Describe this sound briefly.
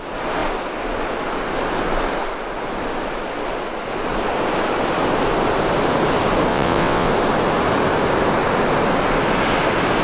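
Surf breaking and washing steadily on an open ocean beach, a continuous loud rush of waves.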